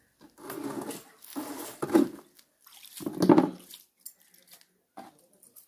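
Water splashing and sloshing in a washtub as clothes are rinsed by hand, in three short bursts about a second apart.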